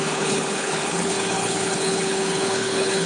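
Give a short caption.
Paver-laying machine with a vacuum lifting head running steadily: a constant droning tone, with a few faint clicks.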